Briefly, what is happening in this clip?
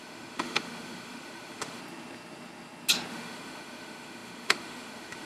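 About six sharp metal clicks and taps as a small hand tool and a wrench work at the bar nuts and chain tensioner on an Echo chainsaw's side cover.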